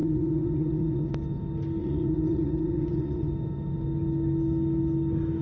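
Airbus A320 cabin noise while taxiing: a steady engine and air-system hum over a low rumble. A single sharp click comes about one and a half seconds in.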